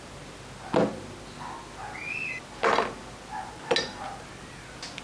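Three sharp clicks of small hard objects knocked or set down, spaced about a second or two apart, the first the loudest: parts of a GoPro Hero 4 action camera and its plastic frame mount being handled on a desk.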